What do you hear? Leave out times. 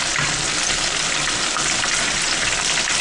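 Breaded catfish pieces frying in hot oil in a skillet.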